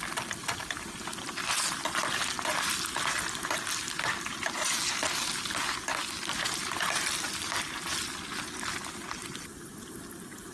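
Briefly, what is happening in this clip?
Bacon and garlic sizzling and crackling in hot oil in an aluminium mess tin, with a metal ladle scraping and clinking against the tin as it is stirred.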